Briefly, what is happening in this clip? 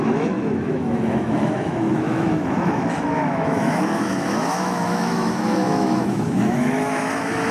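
Sprintcar V8 engines running hard around the dirt oval, their pitch rising and falling repeatedly as the cars circle.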